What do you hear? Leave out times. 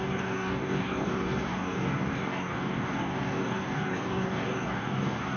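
New Holland 7630 tractor's diesel engine running steadily under load while pulling a disc harrow, heard from the driver's seat.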